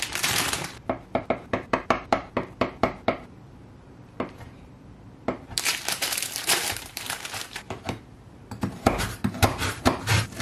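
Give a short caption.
Baking paper rustling as it is pulled off the roll and torn.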